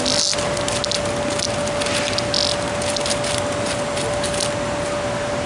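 A cicada caught by a cat gives short, broken buzzes and rapid irregular clicks as the cat paws at it. The loudest burst comes about half a second in, and the sounds die away after about five seconds.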